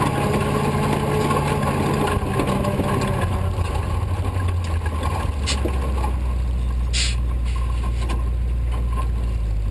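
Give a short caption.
Tow truck's engine running under load as it pulls an SUV along the beach on a tow rope.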